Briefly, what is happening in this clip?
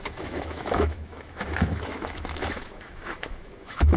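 Large stones being moved and set down on rocky, gravelly ground: a series of knocks and scrapes of stone on stone.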